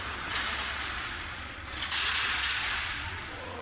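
Ice hockey game on the rink: skate blades scraping and hissing on the ice, with a louder, harsh scrape about two seconds in, over a steady low hum.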